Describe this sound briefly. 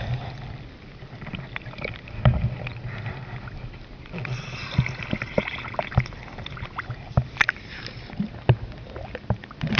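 Underwater bubbling from a scuba diver's regulator exhaust.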